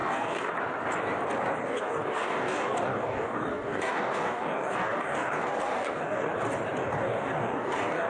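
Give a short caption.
Table football being played on a Lehmacher table: irregular sharp clacks of the ball and figures being struck, over a steady hubbub of voices.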